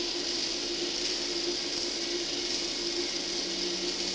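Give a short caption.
Small electric motors and plastic gear trains of a homemade egg-moving robot whirring steadily under a constant hiss.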